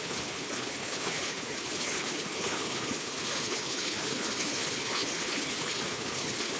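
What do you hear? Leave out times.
Steady rush of water pouring over the edge of a stone water gate in an unbroken flow.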